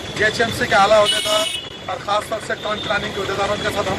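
A man speaking over street traffic noise, with a short, high, steady tone about one and a half seconds in.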